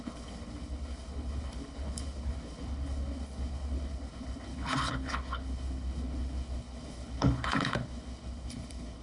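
Small clicks and taps of a smartphone and its cardboard box being handled, with a short rustle about five seconds in and a louder burst of clicks and scraping near the end as the iPhone 12 is lifted out of its box. A faint low hum runs underneath.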